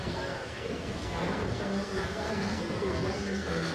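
Indistinct voices of people talking in a large room, over the running of radio-controlled model trucks racing on the track.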